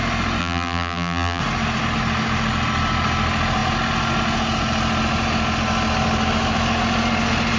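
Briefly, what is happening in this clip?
Diesel engines of a tractor and a truck running steadily.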